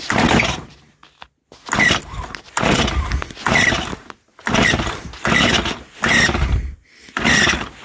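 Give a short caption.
Stihl MS 250 two-stroke chainsaw being pull-started on full choke: about a dozen quick yanks of the recoil starter cord, each a short rasping whirr as the engine turns over.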